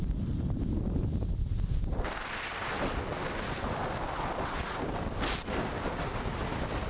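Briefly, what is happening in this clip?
Wind rushing over the microphone of a moving skier, mixed with the hiss of skis sliding on groomed snow.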